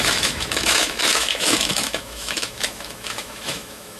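Wrapper of a 2018 Panini Origins football card pack torn open and crinkled by hand, a dense run of crackling in the first couple of seconds that thins to a few scattered crinkles.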